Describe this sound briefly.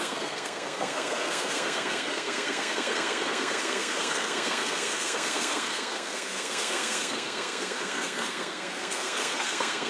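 Freight cars rolling past close by.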